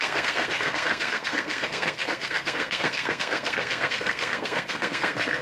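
Helimix Vortex blender bottle shaken hard by hand, water and grapefruit drink powder sloshing and splashing inside in a rapid, uneven rattle that stops abruptly near the end, mixing the drink.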